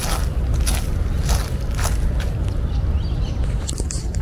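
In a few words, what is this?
footsteps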